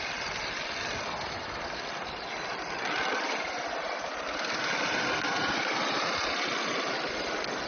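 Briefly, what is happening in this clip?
Electric drive of a 1:5 scale RC Fennek armoured car running as it drives over ploughed soil: motor and gear whine mixed with tyre noise.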